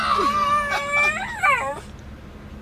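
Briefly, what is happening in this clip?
Staffordshire bull terrier 'singing': a string of drawn-out, wavering howls and whines, several calls in a row with pitch sliding up and down. A steady low hum runs underneath inside the car.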